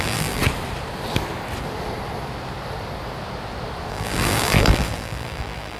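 A pitching wedge swung through: a short swish, then a single sharp click as the clubface strikes a Callaway golf ball about four and a half seconds in, over faint steady wind noise. Two faint ticks come earlier.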